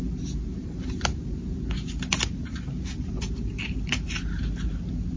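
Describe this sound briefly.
Printed tarot cards being handled and flipped: a series of light clicks and snaps of card stock against card stock and the table, over a low steady hum.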